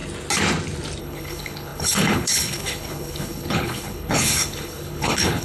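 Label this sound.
stirring pan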